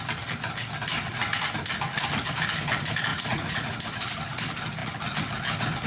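A group of drumsticks tapping out strokes in ToneAlly stick-control trainers, many players at once and not in time with one another, making a dense, continuous clatter of rapid clicks.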